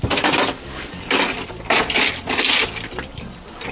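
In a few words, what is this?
sit-ski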